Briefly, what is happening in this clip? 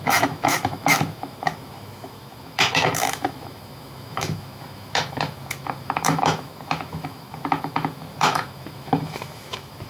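Screws being driven by hand to fasten a microwave turntable motor to a wooden base.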